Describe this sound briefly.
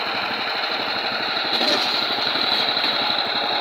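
Small air-cooled petrol engine on a concrete block-making machine running steadily, with a few clanks from the machine.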